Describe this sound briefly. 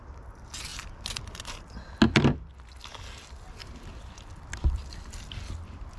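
Knife scrapes and knocks while a salmon is being cut up, with a few louder knocks and a low steady hum underneath.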